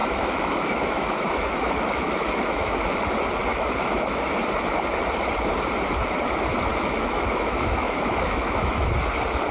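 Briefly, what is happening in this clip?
Snowmelt mountain creek flowing steadily over rocks in a shallow riffle, an even rushing babble.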